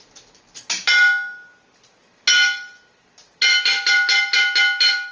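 A metal object struck hard and clanging: two single strikes, then a quick run of about eight strikes, each one ringing on with a steady tone.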